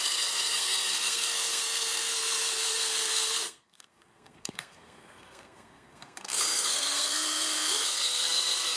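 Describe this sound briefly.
Craftsman drill with a 1/4-inch tile bit boring through tile.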